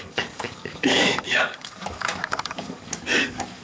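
Hushed whispering and rustling, in short hissy bursts with scattered small clicks and knocks.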